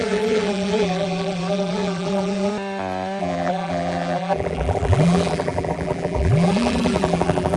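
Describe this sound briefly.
Two-stroke chainsaws, a Stihl among them, cutting through fallen tree trunks and limbs. The engine note climbs to a steady high pitch under throttle and drops back again, many times over.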